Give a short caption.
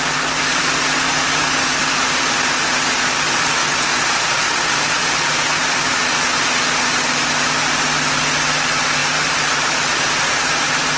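Doosan Puma V400M vertical turning lathe spindle spinning up.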